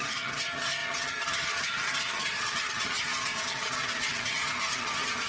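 Many large cowbells worn by a passing herd of cows, clanging and ringing together in a steady, dense din of overlapping tones.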